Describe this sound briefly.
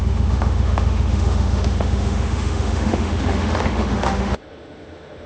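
Pickup truck engine running close and loud, with a few light clicks.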